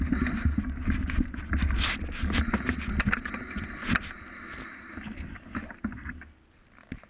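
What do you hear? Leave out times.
Wind rushing over an action camera's microphone and a fat bike rumbling and rattling down a rocky dirt trail, with many sharp clicks and knocks from the bike and stones.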